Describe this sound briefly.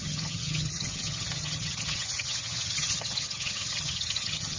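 Hilsa fish pieces sizzling steadily as they are lightly fried in hot mustard oil in a kadai, with a few sharp pops.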